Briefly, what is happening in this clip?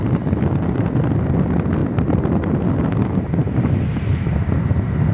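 Wind buffeting the microphone over the steady rumble of a vehicle travelling at highway speed.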